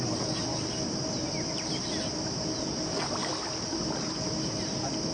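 Steady, high-pitched drone of insects, cicadas or crickets, with a faint steady low hum beneath it and a few faint short chirps.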